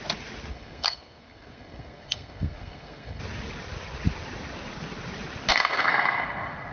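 A few sharp clicks as a Remington 597 semi-automatic .22 rifle is raised, then a single shot of a .22 snake-shot round about five and a half seconds in, ringing out and fading over a couple of seconds.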